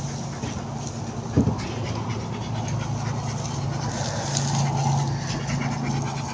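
A dog panting faintly over a steady low hum.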